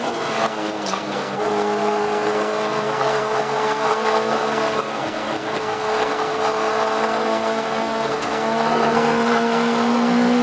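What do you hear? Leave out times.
Race car engine heard from inside the cockpit under hard driving.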